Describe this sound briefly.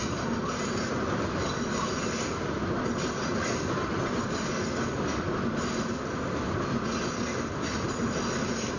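Loaded coal cars rolling past: a steady, loud rumble of steel wheels on rail, with irregular clicks as the wheels pass over rail joints.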